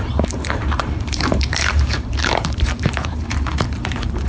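Dogs crunching and chewing food from their bowls: a run of irregular, sharp crunches, the loudest a little under one and a half seconds in.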